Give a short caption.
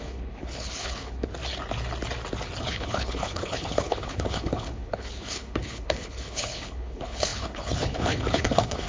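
Wooden spoon beating cake batter in a plastic mixing bowl, as flour is beaten into creamed butter, sugar and egg.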